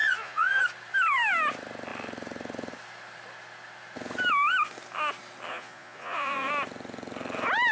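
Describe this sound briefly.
Old English Bulldogs whimpering: bouts of short, high squeals that slide down in pitch, with low buzzing grunts between them.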